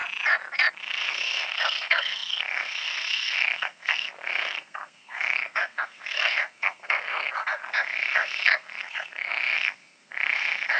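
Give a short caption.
Dense chorus of many pond frogs calling together, a continuous mass of croaking broken by short gaps.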